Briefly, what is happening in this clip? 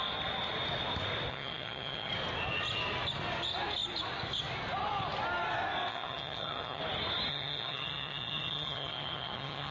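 Busy volleyball tournament hall with many courts: a steady din of many voices carrying and echoing in the large room, mixed with ball hits and frequent short high-pitched squeaks and whistle tones from the courts.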